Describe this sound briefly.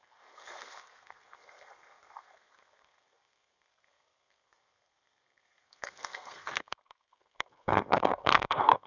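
Water splashing and sloshing around a sea kayak.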